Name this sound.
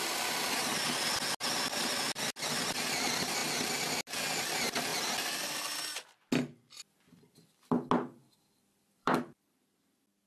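drill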